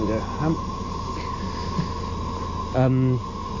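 Steady mechanical hum and hiss inside a parked Irizar i6 coach, with a constant high-pitched whine running through it.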